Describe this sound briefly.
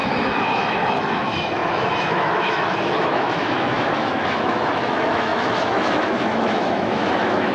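Avro Vulcan XH558's four Rolls-Royce Olympus turbojets, loud and steady as the delta-wing bomber passes low overhead.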